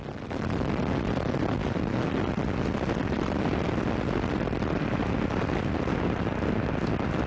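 Space Shuttle Columbia's rocket noise during ascent, its solid rocket boosters and main engines burning: a steady, deep rushing noise that steps up in level about half a second in.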